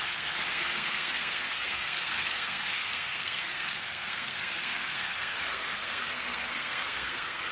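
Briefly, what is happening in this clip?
HO scale model trains running on the track: a steady rolling hiss of the wheels on the rails and the running gear.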